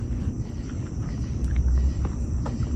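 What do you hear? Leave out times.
Crickets chirping steadily in a pulsing rhythm, with scattered faint clicks and smacking from a raccoon eating close to the microphone.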